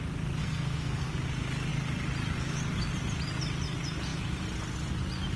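Steady outdoor background rumble, low and even, with faint high chirps of small birds through the second half.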